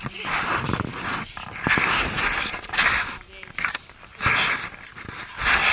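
Dog panting and snuffling hard with its head down a rabbit burrow, the breaths coming in irregular noisy bursts about once a second.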